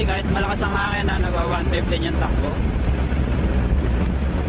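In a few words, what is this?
wind noise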